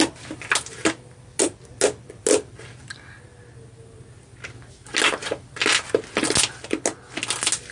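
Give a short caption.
White slime being kneaded and squeezed by hand, giving irregular sticky pops and crackles.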